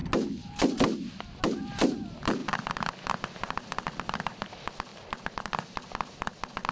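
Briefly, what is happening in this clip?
Live small-arms fire from several rifles and machine guns: many sharp shots, some single, many in rapid strings and bursts, overlapping almost throughout.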